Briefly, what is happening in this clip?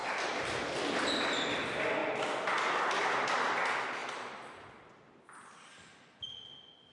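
Table tennis ball clicking repeatedly off paddles and the table in doubles rallies, with a few short high squeaks.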